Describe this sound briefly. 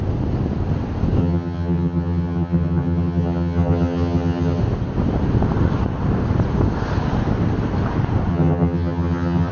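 Steady road and wind noise from a car driving: a continuous, mostly low-pitched noise with no distinct events.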